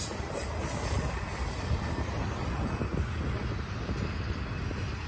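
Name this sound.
freight train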